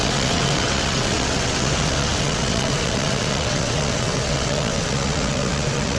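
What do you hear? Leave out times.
Single-engine Pitts S-1S biplane on final approach and landing: the engine's low, steady drone under a constant rush of air noise.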